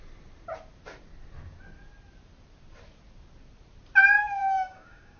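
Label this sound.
cat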